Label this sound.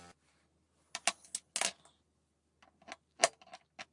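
bench grinder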